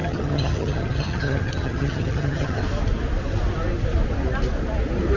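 People's voices talking faintly over a steady low outdoor rumble.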